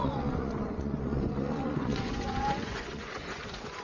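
Electric unicycle tyres rolling over a wooden plank bridge, with wind rushing over the microphone. About halfway through the sound turns to a gritty hiss as the wheels come onto loose gravel.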